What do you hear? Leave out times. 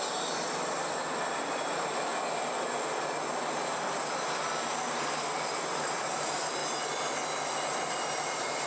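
Industrial horizontal bandsaw cutting through a thick forged aluminum part, with the part fed slowly into the blade: a loud, steady machine noise of blade motor and cutting, with a thin high-pitched whine held throughout.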